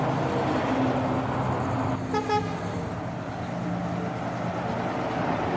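Heavy diesel tanker trucks driving past with engines running. A quick double horn toot sounds about two seconds in.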